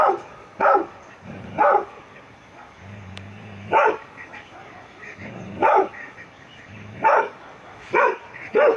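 A dog barking in single, loud barks, about eight of them with uneven pauses between.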